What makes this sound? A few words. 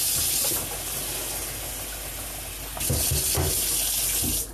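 water tap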